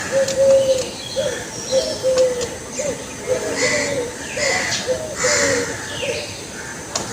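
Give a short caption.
Birds calling: house crows cawing, mixed with a run of short, low pitched notes from other birds.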